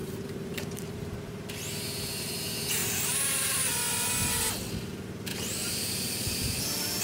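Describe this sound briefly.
Motors of a small toy quadcopter whirring in repeated bursts, speeding up and slowing down as the controller's throttle is worked.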